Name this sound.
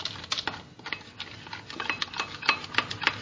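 spoon in bowl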